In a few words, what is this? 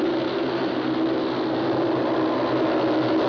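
motorcycle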